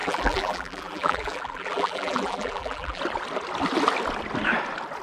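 Shallow river water splashing and burbling over rocks, with irregular small sloshes and a couple of low knocks near the start.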